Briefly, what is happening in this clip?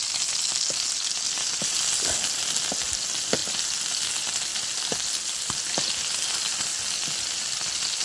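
Chicken pieces sizzling in a ridged grill pan over campfire embers: a steady frying hiss dotted with small pops and crackles, with the pieces now and then stirred and turned with a fork.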